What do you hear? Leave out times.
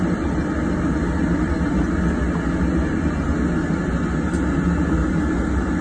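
Steady low machine hum with a rushing noise, unchanging throughout.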